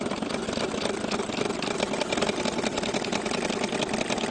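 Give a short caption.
Embroidery machine stitching.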